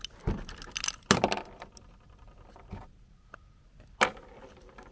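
AR-pattern 300 Blackout rifle being cleared by hand after a failure to feed: a handful of sharp metallic clacks and clinks of the charging handle and bolt, with a loose round coming out onto the table, the loudest clack about a second in and another near four seconds.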